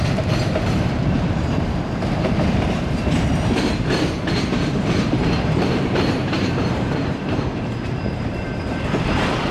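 CSX freight train's autorack cars rolling past: a steady rumble of steel wheels on rail, with intermittent clacks as the wheels pass over rail joints.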